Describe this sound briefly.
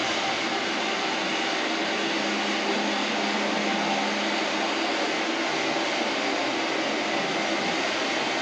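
Steady, unbroken rushing hiss from a film clip's soundtrack played over a lecture hall's loudspeakers.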